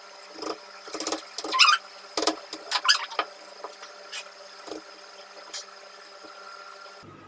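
Scattered light knocks and taps from handling chapathi dough among steel bowls and a board on a kitchen counter, with two short rising squeaks about one and a half and two and a half seconds in.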